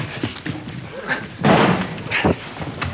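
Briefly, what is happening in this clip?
A few dull thumps and knocks on a stage as a thick rope is pulled loose.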